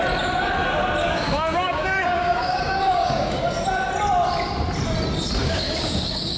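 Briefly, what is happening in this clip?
A basketball bouncing on a wooden court in a large, echoing sports hall, with players' and onlookers' voices calling throughout.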